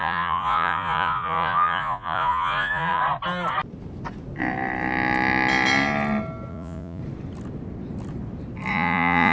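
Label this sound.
goose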